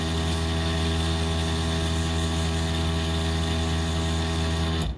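Nail airbrush and its small compressor running: a steady electric hum under a hiss of air from the airbrush nozzle aimed at a fingernail. It stops suddenly about five seconds in.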